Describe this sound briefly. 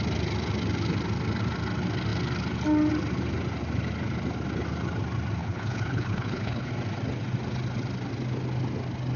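Passenger train hauled by a CC 201 diesel-electric locomotive rolling past.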